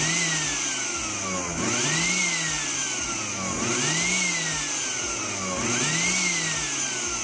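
Oster Xpert blender motor repeatedly spinning up and coasting down, a whine that rises quickly and then sinks slowly, about once every two seconds. The counter-clockwise motor winding is disconnected, so the motor turns only one way.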